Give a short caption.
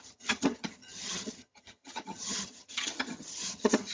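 Handling noise: soft irregular rustling with scattered light clicks and taps.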